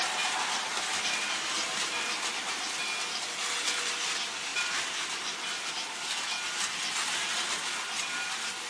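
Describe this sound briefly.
Model trains running on the layout.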